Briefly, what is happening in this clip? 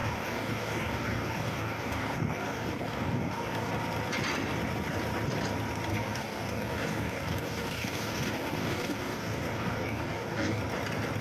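Diesel engine of a Hitachi hydraulic excavator running steadily while the machine digs and swings its bucket.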